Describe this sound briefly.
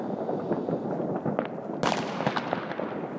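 New Year's Eve fireworks and firecrackers popping and banging without pause all over the town, at many distances.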